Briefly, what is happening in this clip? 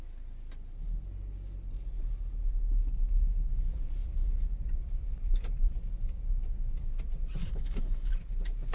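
Maruti Suzuki Ritz driving, heard from inside the cabin.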